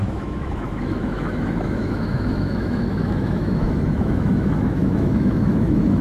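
Inflatable hot tub's bubble jets running: a steady blower hum under churning, bubbling water, growing steadily louder.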